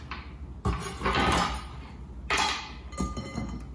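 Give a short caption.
A chef's knife cracking and cutting through Caribbean spiny lobster shells on a wooden cutting board: a long, irregular run of sharp cracks, crunches and knocks on the board.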